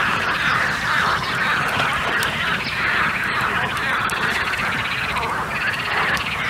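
A dense, continuous chorus of many short animal calls from around the lake, overlapping with no break.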